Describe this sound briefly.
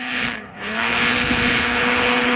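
Race snowmobile's two-stroke engine at full throttle.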